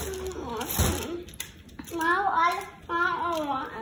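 An indistinct voice in two short stretches in the second half. A single sharp knock about a second in is the loudest sound.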